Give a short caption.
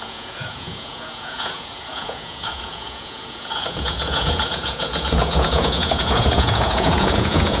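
Roundhouse 'Lady Anne' live steam locomotive running on tinplate track, with a steady hiss of steam and a fast, even beat at times. A low rumble from the wheels on the metal track comes and goes as it passes.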